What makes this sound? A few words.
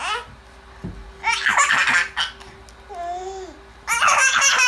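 baby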